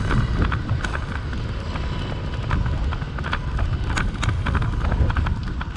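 Wind rumbling on the microphone of a camera riding along on a bicycle, with irregular clicks and rattles from the bike a few times a second and a sharper knock near the end.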